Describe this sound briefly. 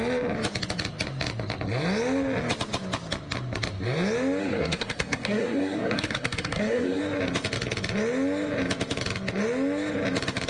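A car engine revved again and again.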